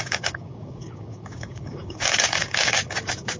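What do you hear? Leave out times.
Plastic 3×3 Rubik's cube being turned by hand: its layers click and rattle in quick bursts of several turns, with short pauses between the bursts.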